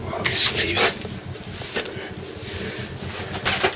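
Hands scraping and rustling loose compost in a plastic tub, in a few short bursts.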